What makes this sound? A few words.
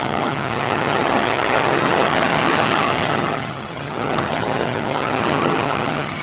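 ocean waves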